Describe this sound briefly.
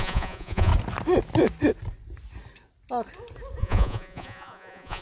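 Mountain bike rolling fast down a rough dirt trail: a low rumble from the tyres with a steady clatter of knocks and rattles as the bike goes over rocks and roots.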